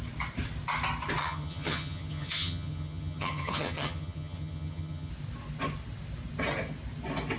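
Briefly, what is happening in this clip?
Scattered clicks, taps and handling noises as a battery wall charger is plugged into a wall outlet.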